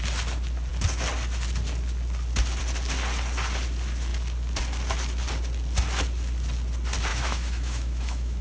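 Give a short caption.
Thick detergent foam crackling and squishing as wet sponges are pressed down into it, with fine popping bubbles.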